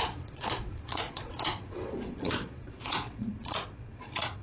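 Knitting machine needles pushed forward by finger one after another along the metal needle bed, each giving a sharp click, a little under two a second.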